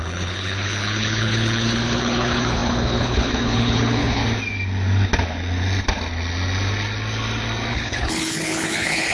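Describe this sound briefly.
Drift car engine revving hard, its pitch rising and falling as the tyres spin and squeal.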